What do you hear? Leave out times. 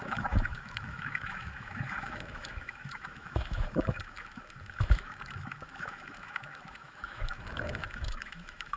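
Underwater sound through a waterproof camera housing: low water rumbling and uneven muffled knocks as the swimmer moves.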